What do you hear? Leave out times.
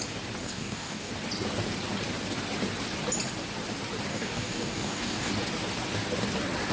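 Steady rain falling, an even hiss, with scattered short clicks and knocks.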